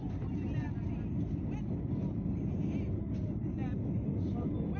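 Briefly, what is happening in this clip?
Airbus A320-family airliner's jet engines at takeoff thrust, heard inside the cabin as a loud, steady rumble.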